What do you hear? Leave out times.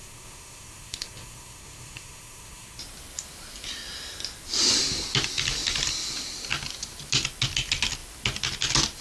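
Typing on a computer keyboard.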